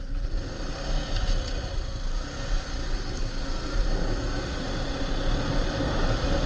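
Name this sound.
motorbike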